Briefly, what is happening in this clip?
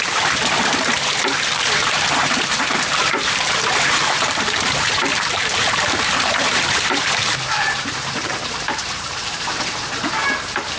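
Open wood fire crackling under a wok, with sharp snaps over a steady hiss of simmering water.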